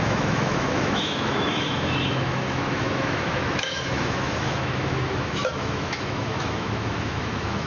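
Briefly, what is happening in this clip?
Street traffic noise, a steady rumble of passing vehicles.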